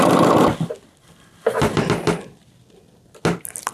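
Sewing machine stitching at speed during free-motion thread painting, stopping less than a second in. A few light clicks and taps follow in two short clusters.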